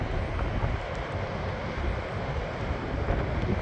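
Strong wind buffeting the microphone in uneven gusts, over the steady wash of ocean surf breaking below.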